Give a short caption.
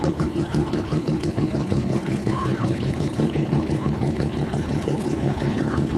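Drag racing car's engine idling loudly and steadily, with a choppy, evenly pulsing rhythm.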